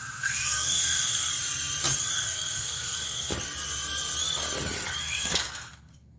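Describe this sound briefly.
Small 3.5-channel RC toy helicopter's electric motors and rotors whining at a high pitch, rising as they spin up for takeoff.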